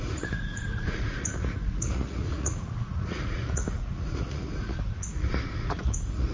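Footsteps on a trail, a short crunch about every half second, over a steady low wind rumble on the microphone.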